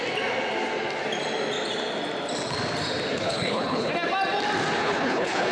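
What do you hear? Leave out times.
Echoing sports-hall din of an indoor futsal game: voices of players and onlookers, a ball being kicked and bouncing on the hard court floor, and short high squeaks of shoes on the court.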